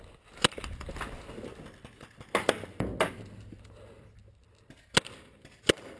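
Paintball fire: about six sharp cracks, one near the start, three close together around two and a half seconds in, and two more near the end.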